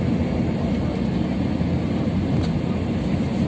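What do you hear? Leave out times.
Steady low engine rumble of airport apron machinery.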